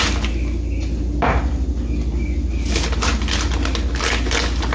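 Plastic bag of powdered sugar crinkling in scattered rustles as it is handled, with one sharp click just under one and a half seconds in.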